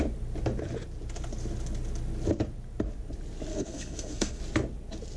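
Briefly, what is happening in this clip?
Plastic packaging crinkling and rustling with scattered clicks and knocks as a new plastic RV roof vent cover and its plastic-wrapped hinge hardware are handled, over a steady low hum.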